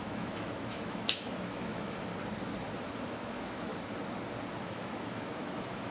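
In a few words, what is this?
tripod leg lock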